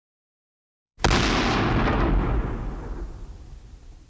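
A sudden deep boom about a second in, the explosion-like impact effect of a logo intro, its low rumble dying away over the next few seconds.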